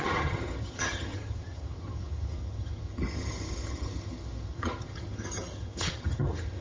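A drywall knife drawn once across wet joint compound on a taped end joint, a soft scrape lasting about a second and a half in the middle, smoothing the final pass. Short light knocks and clicks of the tool come before and after it.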